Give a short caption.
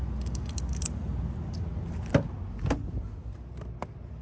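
Kitchen knife chopping garlic on a plastic cutting board.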